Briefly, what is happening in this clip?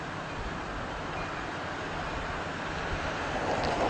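Escanaba & Lake Superior diesel locomotive 503 running light and rolling slowly toward the listener, its engine a steady low drone.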